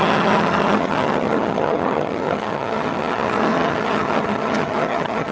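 1948 Willys Jeep's four-cylinder flathead engine running steadily while driving on a gravel trail, mixed with tyre and wind noise. Its pitch edges up a little past the middle.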